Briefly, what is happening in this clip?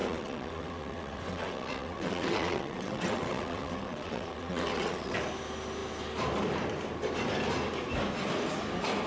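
CCC LET2 garbage truck's diesel engine running as the truck pulls up and stops.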